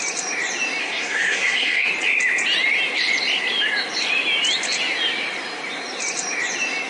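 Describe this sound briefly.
Several songbirds singing together, a busy mix of short chirps, trills and whistles over a faint steady hiss.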